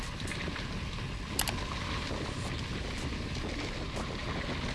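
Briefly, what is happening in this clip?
Wind buffeting the microphone of a camera on a mountain bike speeding downhill, mixed with the tyres rumbling over a loose dirt track.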